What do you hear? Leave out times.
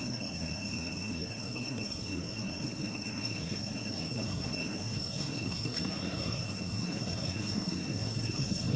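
Steady insect chorus, a constant high-pitched buzzing drone.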